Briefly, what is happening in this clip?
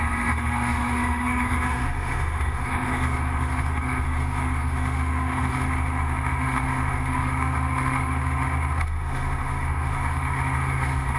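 Gilera Runner 180 scooter's two-stroke single-cylinder engine running while riding at road speed, with road and wind noise.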